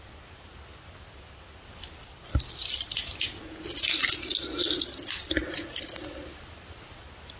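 Stainless-steel link bracelet of a Casio G-Shock GM-B2100 rattling as its fold-over clasp is unfastened and the watch is slipped off the wrist. It starts about two and a half seconds in and has two sharp metal clicks about half a second apart toward the end.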